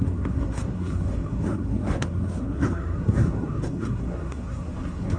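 Pen scratching on paper as a box is drawn around the answer, over a steady low hum that stops a little past three and a half seconds in. From about two and a half seconds in, a siren yelps in quick repeated rises and falls.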